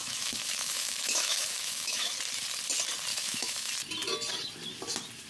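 Sliced onions sizzling in hot oil in an iron kadai while being stirred, with a handful of sharp clicks as the utensil knocks against the pan.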